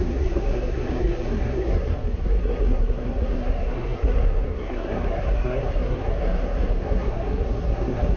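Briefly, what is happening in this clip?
Metro train running between stations, heard from inside the passenger car: a steady, loud rumble of wheels and running gear.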